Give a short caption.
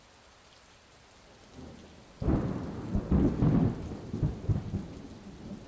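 Thunderstorm: steady rain.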